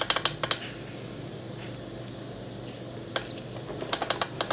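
Push-buttons on a FrSky Taranis Plus radio transmitter clicking in quick runs of presses as a setting is scrolled through: a rapid run at the start, a lull, then a single click and another rapid run near the end.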